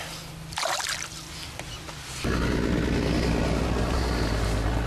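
A motorboat engine runs steadily at a low pitch, starting suddenly about two and a half seconds in and stopping just before the end. About a second in there is a brief splash as the released bass goes into the water.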